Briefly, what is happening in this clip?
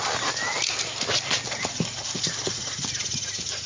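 Hoofbeats of a ridden mule on a dirt trail.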